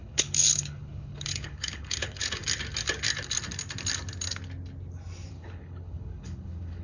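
Ratchet wrench with a spark plug socket clicking in quick runs as a spark plug is backed out of a motorcycle cylinder head. The clicking stops about four and a half seconds in.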